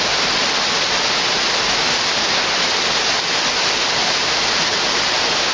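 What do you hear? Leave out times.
Rain pouring steadily onto trees and leaves, an even, unbroken hiss.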